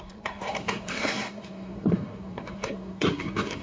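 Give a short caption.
A kitchen utensil clinking and knocking against glass jars and a glass measuring cup while minced garlic is scooped into the sauce.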